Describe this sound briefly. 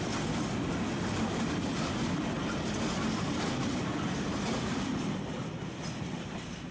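Freight train of open box wagons rolling past close by.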